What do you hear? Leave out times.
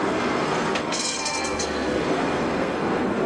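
Tatra T3 trams running close by, steel wheels rumbling and clattering on the rails.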